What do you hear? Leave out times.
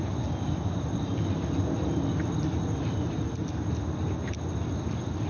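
Insects chirring steadily, a thin high drone, over a steady low rumble with a few scattered clicks.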